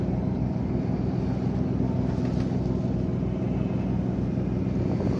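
Ferry's engine running steadily under way: a constant low drone with a steady hum that does not change.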